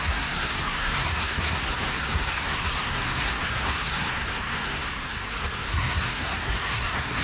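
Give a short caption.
Heavy rain pelting the open sea surface: a dense, steady hiss with a low rumble underneath.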